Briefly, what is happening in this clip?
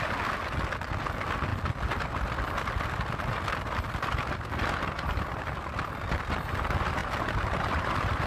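Road and wind noise from a car driving at speed on a highway.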